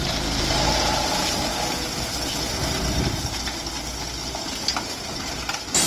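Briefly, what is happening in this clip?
Heavy dump truck's diesel engine running while its tipper bed is raised and a load of soil slides out, with scattered knocks.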